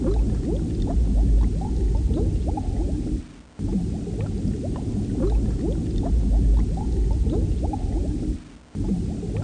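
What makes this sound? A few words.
bubbling water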